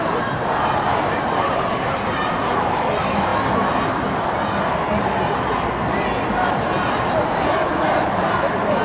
Midtown, New York, NY, USA - Anti-Trump protests near Trump Tower
Anti-Trump Protests in 5th Avenue next to Trump Tower.
Zoom H4n
12 November 2016, 16:30